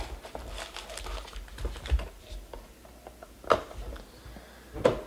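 Cardboard trading-card box being opened by hand: faint rustling and scraping of the lid and its contents, with two sharper clicks about three and a half and five seconds in.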